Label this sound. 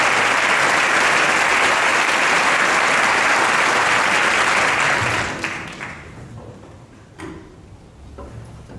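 audience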